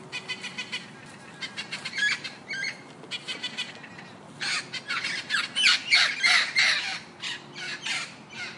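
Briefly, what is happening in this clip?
Parrots squawking in rapid runs of harsh, screeching calls.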